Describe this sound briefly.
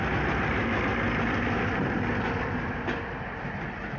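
G22 diesel-electric locomotive sounds a short horn toot from standstill.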